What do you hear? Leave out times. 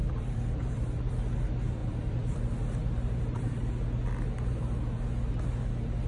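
A steady low hum with a faint, even background hiss, unchanging throughout.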